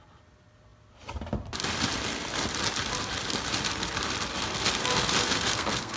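Dry cereal rustling and crackling in a cardboard cereal box as a small doll is pushed down into it: a dense crackle of many small clicks that starts a little over a second in and keeps going.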